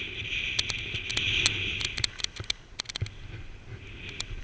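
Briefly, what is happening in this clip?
Skis sliding over fresh snow with a steady hiss, with wind rumbling on the camera's microphone.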